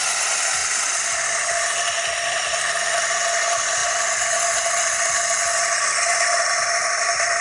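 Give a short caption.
Lomax HK600 electric coffee grinder running at its finest setting, grinding a load of coffee beans: a steady motor whine under a loud crackly grinding noise ('kresek-kresek'), the sound of beans still passing through the grinder.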